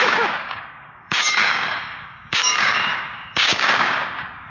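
Four AR-style rifle shots fired at a slow, steady pace, about a second apart, each followed by a long metallic ring that fades away.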